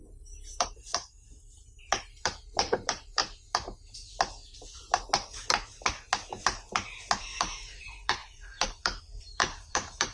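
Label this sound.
pop it toy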